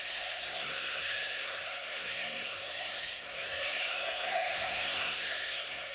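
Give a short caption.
Several 1/10 scale nitro RC touring cars' small two-stroke glow engines running at high revs together, their high-pitched whine rising and falling over each other as the cars accelerate and brake through the corners.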